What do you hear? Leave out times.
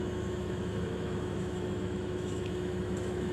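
Large ship's machinery running with a steady low drone and a constant humming tone.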